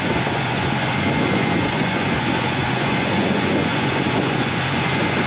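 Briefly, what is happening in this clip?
Engine of a modified Suzuki Samurai off-roader running under load as it climbs a steep slope on its winch cable.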